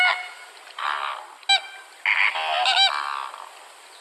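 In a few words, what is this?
tiger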